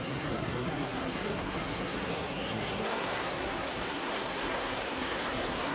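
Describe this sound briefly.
Steady rush of breaking waves and surf in rough seas, with wind on the microphone.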